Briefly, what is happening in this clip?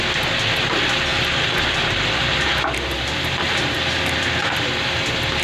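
Cauliflower florets and chicken liver sizzling in a frying pan while a spatula stirs them.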